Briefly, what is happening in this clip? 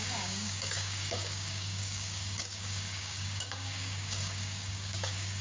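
Squid sizzling in hot oil in a stainless steel pan, stirred with a metal slotted turner that clicks and scrapes against the pan now and then.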